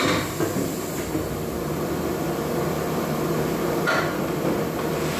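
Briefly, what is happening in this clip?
Factory workshop sound.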